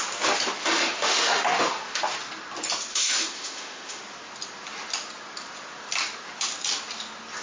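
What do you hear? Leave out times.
A cardboard toy box being opened and unpacked by hand.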